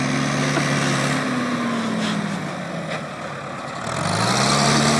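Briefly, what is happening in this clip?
Farm tractor's diesel engine running hard while it spins donuts in snow, its pitch swinging up and down again and again as the throttle is opened and eased.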